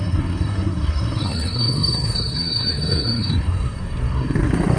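Street traffic, with small motorcycle and tricycle engines running close by. A thin high-pitched squeal lasts about two seconds in the middle.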